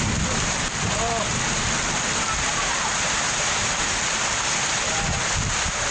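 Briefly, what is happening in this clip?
Heavy tropical rain falling steadily on leaves and muddy ground.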